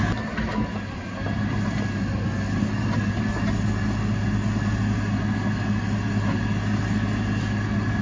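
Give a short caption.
Diesel engine of a heavy grapple-loader truck running steadily while its knuckle-boom crane loads debris.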